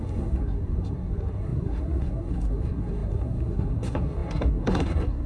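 Light crackles and clicks of baked bread crust as hands squeeze, turn and set down baguettes on a wooden board, a few in the second half with the sharpest about four and a half seconds in, over a faint low hum.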